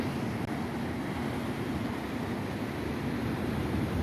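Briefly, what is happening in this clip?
Sea surf breaking over rocks: a steady rushing wash that swells louder a few times as waves come in.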